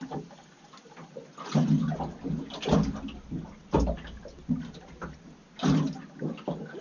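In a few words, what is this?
boat hull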